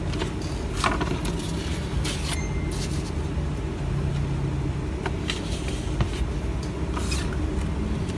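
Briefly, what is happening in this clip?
Hands handling a laptop and its paper wrapping: intermittent rustling and scraping with a few light clicks, over a steady low rumble.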